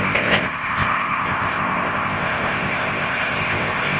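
Hitachi 310 hydraulic excavator running steadily under load as it swings between the dump truck and the rock face, with a steady high whine over the engine. There is a brief clatter just after the start.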